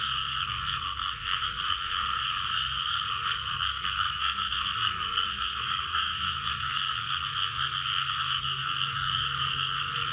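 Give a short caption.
Dense, steady night chorus of many frogs calling together, with fainter low calls underneath.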